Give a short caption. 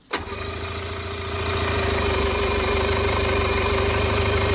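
1975 Mercury 850 two-stroke outboard engine: a short low thump.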